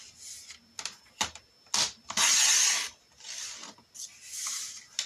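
Sliding paper trimmer cutting card: a few sharp clicks and knocks as the clear rail is set down on the sheet, then the cutting head sliding along the rail through the card with a rasping hiss for under a second, followed by softer sliding and paper sounds.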